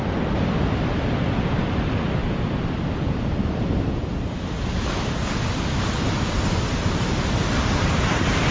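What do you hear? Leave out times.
Ocean surf breaking and washing up a beach, with wind buffeting the microphone.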